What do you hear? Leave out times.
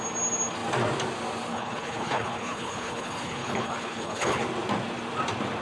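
Heavy automated side-loader garbage truck running and idling at the curb.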